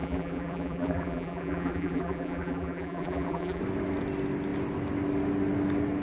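A motor drones at a steady pitch over a steady background rush, with the hum coming in about a second in.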